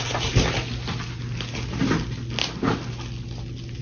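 Bubble-wrap packaging crinkling and rustling as it is handled, with irregular small crackles.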